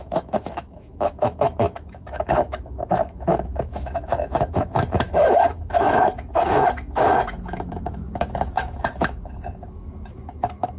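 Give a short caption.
Hands squeezing and rubbing filled latex balloons: quick, irregular rubbing strokes of rubber against skin.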